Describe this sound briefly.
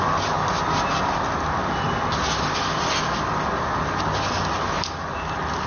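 Crusty baked yeast bread crackling in irregular small crackles as hands squeeze and start to tear a loaf, over a steady low hiss.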